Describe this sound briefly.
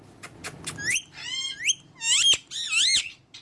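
Indian ringneck parakeet making loud, high-pitched squawking chatter, in clusters of quick calls that glide up and down in pitch, with short pauses between the clusters.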